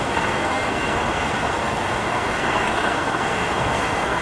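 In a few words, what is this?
background noise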